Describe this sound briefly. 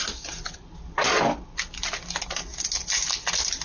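Handling of trading cards and a foil booster-pack wrapper.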